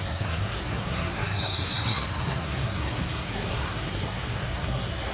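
Outdoor ambience: a steady high-pitched insect drone, with a short bird call about one and a half seconds in, over a low rumble.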